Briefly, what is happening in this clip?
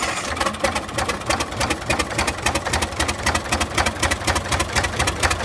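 Cummins diesel engine of a trailer-mounted generator cold-starting.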